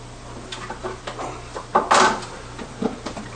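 Light clicks and knocks of things being handled on a workbench, with one louder, short scrape or clatter a little past halfway. A steady low hum runs underneath.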